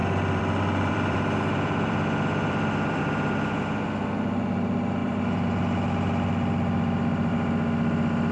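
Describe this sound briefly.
Dodge Ram's 24-valve Cummins 5.9-litre inline-six turbodiesel pulling the truck along the road, heard from inside the cab.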